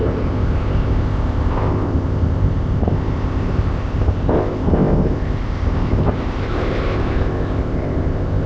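Motorcycle ride at road speed: steady wind rush over the microphone with the engine running underneath, and passing traffic.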